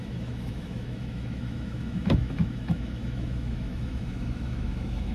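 Car engine idling, heard from inside the cabin as a steady low hum, with one sharp click about one and a half seconds in and two lighter clicks just after it.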